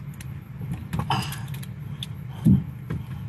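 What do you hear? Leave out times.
Loose metal bolts, washers and hand tools clinking and knocking as they are handled.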